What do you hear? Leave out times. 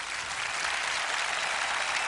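A very large crowd applauding.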